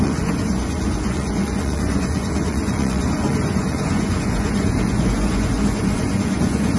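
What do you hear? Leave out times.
Electric meat dicing machine running with a steady motor hum while it cuts raw chicken into cubes.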